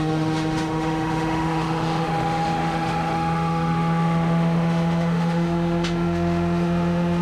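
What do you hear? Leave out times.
Nissan March Cup race car's engine heard from inside the cabin, running under load at fairly steady revs.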